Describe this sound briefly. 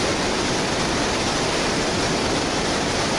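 Steady rushing noise of a waterfall, Tamaraw Falls, cascading down a rock face.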